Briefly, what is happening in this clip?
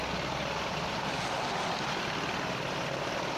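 Helicopter hovering low near overhead power lines, its rotor and engine sound holding steady throughout.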